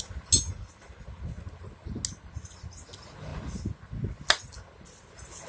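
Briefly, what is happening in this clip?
Scattered metal clinks and taps of a screwdriver against a motorcycle roller chain and the concrete floor, as a stubborn chain link pin is worked.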